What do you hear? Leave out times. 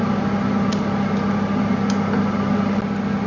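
Steady mechanical hum of a kitchen appliance, with a few faint light clicks as meat sauce is spooned onto macaroni in a stainless steel bowl.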